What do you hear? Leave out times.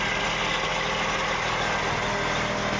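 Detroit Diesel Series 60 12.7-litre inline-six diesel in a 1998 Freightliner FLD120 semi truck idling steadily.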